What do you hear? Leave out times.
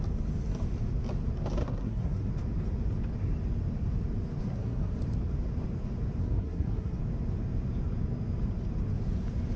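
Steady cabin noise inside an Airbus A380 descending on approach: a low rumble of airflow and its Engine Alliance GP7200 engines heard from a window seat over the wing, with a faint steady tone and a few light clicks.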